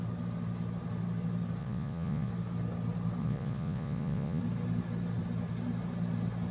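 Small battery-powered handheld fan in the shape of Doraemon, its propeller-top blades spinning with a steady motor hum and whir; it cuts off near the end.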